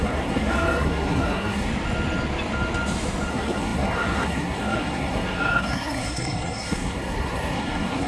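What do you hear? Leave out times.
Heavy diesel engines of a Shantui DH17C2 bulldozer and dump trucks running steadily.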